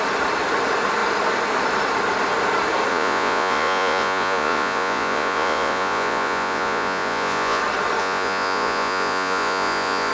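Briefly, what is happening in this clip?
Car driving at steady speed, its engine and tyre noise heard from inside the cabin.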